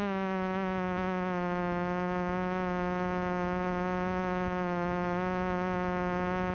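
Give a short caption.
Electric motors and propellers of a small camera drone, heard from the GoPro riding on it.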